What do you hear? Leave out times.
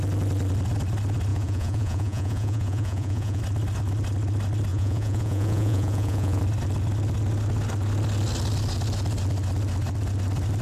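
Harley-Davidson Sportster Seventy-Two (XL1200V) 1200 cc air-cooled V-twin running steadily under way through loud exhaust pipes, mixed with wind noise on the bike-mounted microphone.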